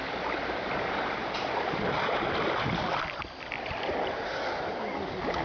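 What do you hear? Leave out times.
Small sea waves washing onto a beach: a steady rushing.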